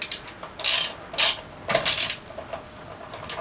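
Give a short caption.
Ratchet wrench clicking in short runs, with scattered sharp metal clicks and knocks, as the cylinder-head nuts of a small marine diesel are snugged down lightly to seat the head.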